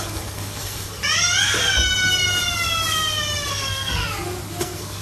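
A house cat giving one long, drawn-out meow that rises briefly and then slowly falls in pitch, starting about a second in and lasting about three seconds.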